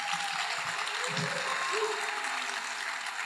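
Theatre audience applauding with steady clapping, a few faint voices under it.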